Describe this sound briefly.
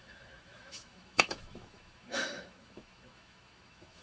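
Computer mouse clicks and small desk-handling noises.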